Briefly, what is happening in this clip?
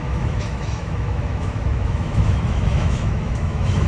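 MAN NL323F diesel city bus under way, heard from inside the cabin at the front: steady low engine and road rumble with frequent rattles and knocks.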